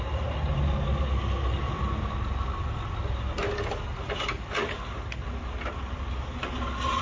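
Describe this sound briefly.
Axial SCX10 II radio-controlled rock crawler driving over rocks: its electric motor and drivetrain running under a steady low rumble.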